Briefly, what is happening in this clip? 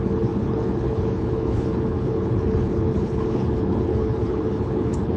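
Steady road noise inside a car's cabin while driving at highway speed: a constant low rumble of tyres and engine with a steady hum.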